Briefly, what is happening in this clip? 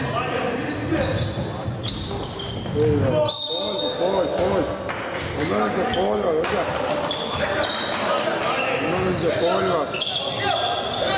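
Basketball game in an indoor gym: a basketball bouncing on the hardwood court, with players' voices calling out.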